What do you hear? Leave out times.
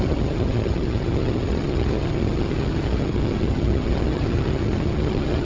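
Open-cockpit biplane's engine and propeller droning steadily in cruise flight, with a constant rush of wind and propeller wash over the wing-mounted microphone.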